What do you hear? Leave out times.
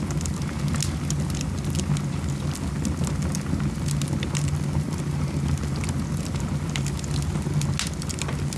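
Wood fire crackling in a fireplace.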